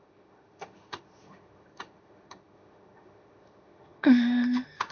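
A few faint, scattered computer clicks over a low steady hum. About four seconds in comes a short, flat-pitched vocal 'mmm'.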